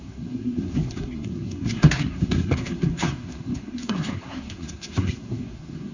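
A Chihuahua's claws and paws clicking and pattering on a hardwood floor as it scrambles after a moving target: an uneven run of quick taps, busiest in the middle of the stretch.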